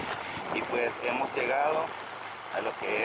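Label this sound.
vehicle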